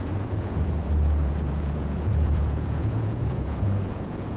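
Harley-Davidson motorcycle riding at road speed: wind rushing and buffeting over the microphone, with a low engine rumble underneath.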